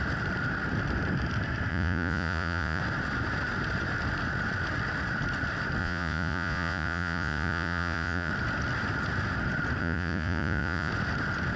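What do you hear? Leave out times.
Wind rushing steadily over a helmet-mounted camera on a Yamaha Drag Star 1100 V-twin cruiser riding at speed, with the motorcycle's engine and tyres running beneath.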